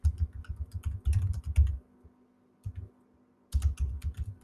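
Typing on a computer keyboard: two runs of quick keystrokes with a pause of about a second and a half between them.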